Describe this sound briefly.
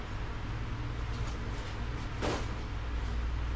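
Steady low rumble of background noise.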